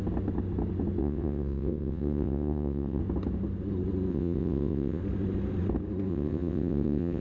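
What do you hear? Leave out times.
Big-bike motorcycle engine running under way.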